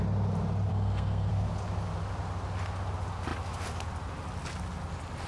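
Footsteps on grass as someone walks along a pickup truck, over a steady low engine hum that fades over the first two seconds.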